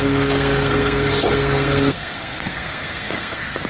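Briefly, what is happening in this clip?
Fuel dispenser pump humming steadily while diesel flows into the tank, with a few faint clicks.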